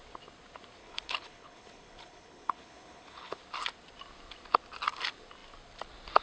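A knife blade slicing and scraping shavings off the handle of a wooden mallet: a series of short, irregularly spaced cutting strokes as the handle is trimmed down to its stop cut.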